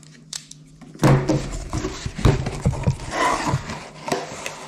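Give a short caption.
Cardboard shipping box being opened by hand: a utility knife slitting the packing tape, the cardboard flaps being pulled open, and plastic air-pillow packing crinkling, in irregular bursts of scraping and rustling with sharp clicks and knocks.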